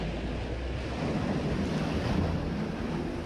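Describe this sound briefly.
Kia Sorento ploughing through a mud hole: its engine is working under load while the spinning tyres throw mud and water.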